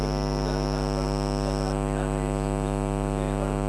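Steady electrical mains hum with a stack of even overtones, with one faint click just after the start.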